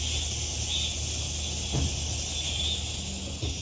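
Steady high-pitched chorus of insects with a low hum underneath.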